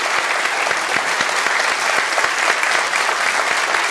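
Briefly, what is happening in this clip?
Large audience applauding, a dense steady patter of many hands clapping.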